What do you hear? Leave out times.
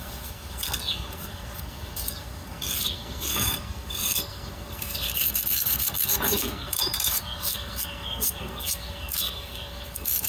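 A hand tool scraping and rubbing against the cast stone of a balustrade base while a large patch repair is worked. The strokes are short and sharp: a few scattered ones early.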